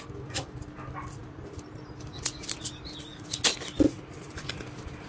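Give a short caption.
Plastic shrink wrap on a paperback manga being handled and cut open with small scissors: scattered small clicks, snips and crinkles, over a faint steady hum.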